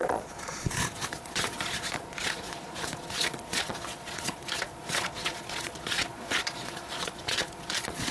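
Deck of tarot cards being shuffled by hand, with quick irregular clicks and slaps of cards several times a second.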